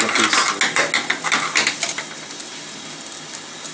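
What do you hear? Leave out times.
Metal ladle knocking and scraping in a frying pan of prawns cooking in sizzling gravy over a high gas flame.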